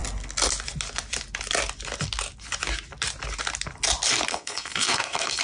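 A Panini Euro 2020 trading-card booster pack being torn open by hand, its wrapper crinkling and ripping in short crackles. The crackles grow louder and denser in the last two seconds.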